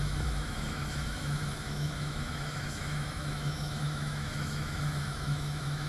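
Spray booth extraction fans running: a steady rush of air with a low, even hum underneath.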